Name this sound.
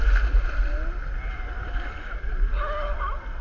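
sea lions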